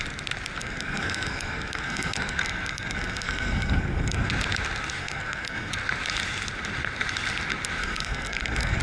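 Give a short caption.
A motorboat under way, its engine running at a steady pitch, with water splashing and slapping against the hull and gusts of wind rumbling on the microphone.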